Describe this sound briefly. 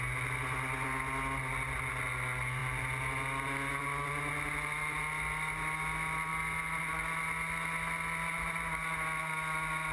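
Puch Maxi moped's single-cylinder two-stroke engine running steadily at cruising speed, heard from the rider's seat.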